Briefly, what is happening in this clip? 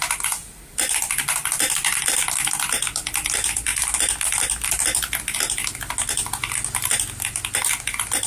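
Fast, continuous typing on a Royal Kludge RK71 mechanical keyboard fitted with Feker Panda switches, a rapid stream of key clicks and clacks.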